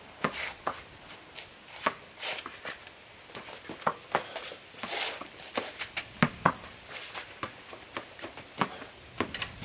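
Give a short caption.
Tennis ball struck by junior tennis rackets and bouncing on a concrete patio: an irregular run of sharp pops and knocks, with a few longer scraping sounds between them.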